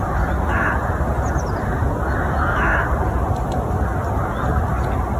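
Crows cawing faintly in the distance: a short caw at the start, another about half a second in and a longer caw around two and a half seconds in, over a steady low background rumble.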